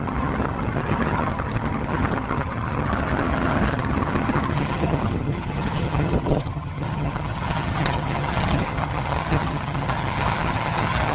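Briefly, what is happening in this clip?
Road and wind noise from a vehicle driving on asphalt, heard through a GoPro action camera's microphone mounted just above the road.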